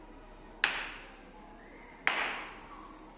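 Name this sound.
hand clap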